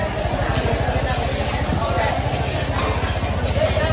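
Small motorbike engine running nearby with a steady low putter, over faint market voices.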